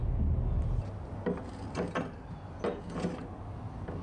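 Metal tools being handled: a ratchet and oxygen sensor socket are set onto an oxygen sensor in an exhaust pipe, giving about five separate, irregular sharp clacks. A low rumble stops about a second in.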